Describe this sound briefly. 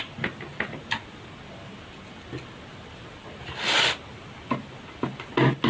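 Scattered small clicks and light knocks of a screwdriver and hands working on a laptop's plastic bottom case while its screws are tightened, with a few louder clattering knocks and scrapes from handling the laptop.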